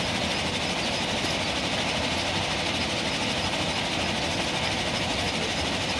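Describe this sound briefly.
JCB 3DX backhoe loader's diesel engine running steadily under load while its backhoe digs sand, a constant mechanical din.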